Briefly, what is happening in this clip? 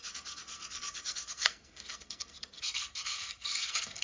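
320-grit sandpaper rubbed by hand over a Stihl 08S's magnesium casting, keying the surface with quick back-and-forth strokes.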